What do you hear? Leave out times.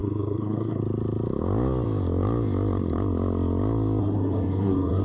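ATV engine running steadily.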